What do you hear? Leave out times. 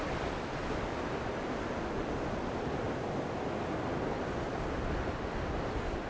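Ocean surf: waves breaking and washing onto the beach in a continuous roar of noise.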